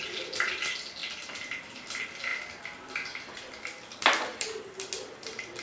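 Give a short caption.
Mustard seeds sizzling and crackling in hot sesame oil in a pressure cooker.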